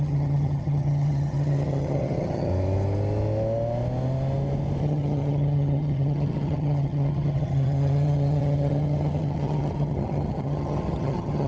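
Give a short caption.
Motorcycle engine running under way, with a heavy rush of wind noise.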